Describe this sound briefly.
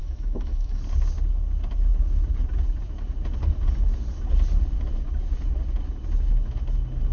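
Jeep driving slowly off road: a steady low rumble of the engine and tyres on rough ground.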